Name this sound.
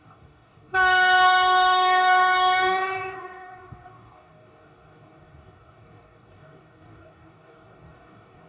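train horn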